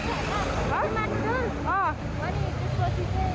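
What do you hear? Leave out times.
Street traffic: a steady low rumble of passing motorcycles and cars, with short bursts of voices over it.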